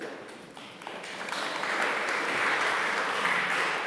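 Congregation applauding, building up about a second in and holding steady.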